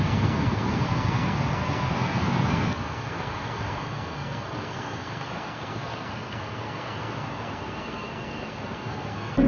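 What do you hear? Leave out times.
Military armoured vehicles driving: steady engine and road rumble.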